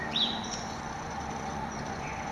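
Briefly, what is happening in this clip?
Garden songbirds singing in repeated short, chirping phrases, over a steady low hum.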